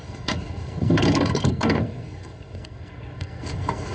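Metal knocks and a rattling scrape from tools and parts being handled around the engine's timing gears, loudest about a second in, with a steady low hum underneath.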